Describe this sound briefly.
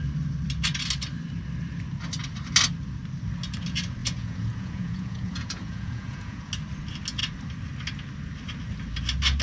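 Scattered light metallic clinks and taps of bolts, washers and a steel mounting bracket being handled while a truck intercooler is bolted in by hand, over a steady low hum.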